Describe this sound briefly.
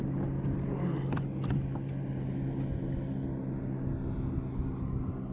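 A boat's engine running nearby with a steady, unchanging hum.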